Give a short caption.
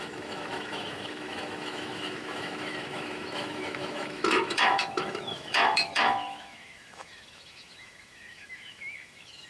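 Railway level-crossing warning signal sounding steadily as the half barriers lower.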